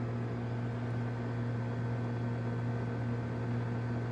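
Outdoor air-conditioner condensing unit running: a steady low electrical hum with a noisy whoosh over it.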